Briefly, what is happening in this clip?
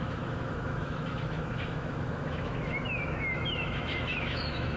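Wild birds calling in woodland: a few short chirps.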